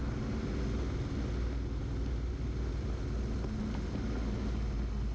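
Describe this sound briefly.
Motorcycle engine running at a steady cruising speed, with heavy wind and road noise on a camera mounted low beside the front wheel.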